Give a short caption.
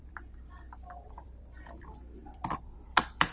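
Silicone pop-it fidget toy having its bubbles pressed by fingers, making sharp little pops. A few scattered pops come first.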